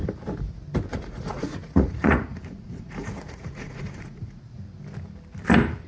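Small metal bolts and fittings clinking in a plastic bag as it is handled, with parts knocking against the cardboard box. Two sharp knocks stand out, about a third of the way in and near the end.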